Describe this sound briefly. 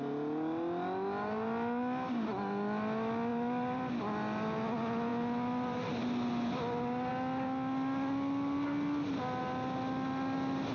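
Honda CBR650F's inline-four engine accelerating from low revs. Its pitch climbs steadily and drops sharply at each upshift, several times, over a rush of wind and road noise.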